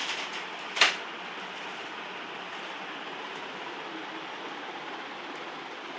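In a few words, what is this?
plastic bag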